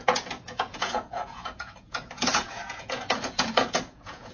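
Irregular metallic clicks, knocks and rattles of a video card and its metal bracket being worked into an expansion slot of a steel computer case, bumping against the case's sheet metal.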